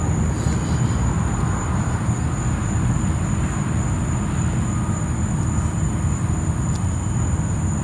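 Steady, unbroken high-pitched trilling of night insects, over a low rumbling background noise.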